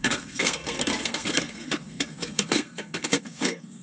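Cookware and utensils being handled and set down: a quick, irregular run of light clinks, clicks and knocks.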